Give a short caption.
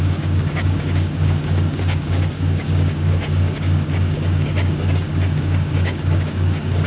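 Fine-nibbed Hero 565 fountain pen writing quickly on lined notebook paper: faint scratches of the nib's strokes.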